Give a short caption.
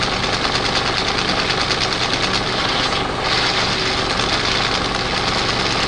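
Motorised light-up toy ball dangling from a stretchy cord, its motor buzzing and rattling steadily. The sound thins out briefly a few times as the ball is handled.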